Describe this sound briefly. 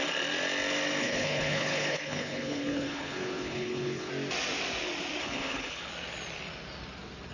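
Corded jigsaw cutting a sheet of FR4 epoxy-fibreglass board.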